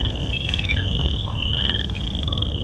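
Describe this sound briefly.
A high-pitched animal chorus.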